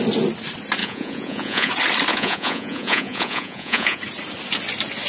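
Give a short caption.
Thin split-bamboo strips clicking and rustling as they are woven by hand into a panel, with scattered sharp clicks.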